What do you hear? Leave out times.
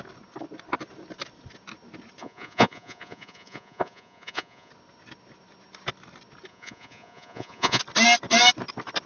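Scattered small clicks and taps of a screwdriver and hands working on a charge controller's circuit board and housing.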